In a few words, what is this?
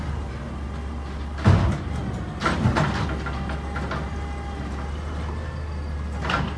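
garbage truck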